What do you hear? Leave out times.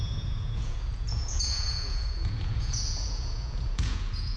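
Basketball game in a sports hall.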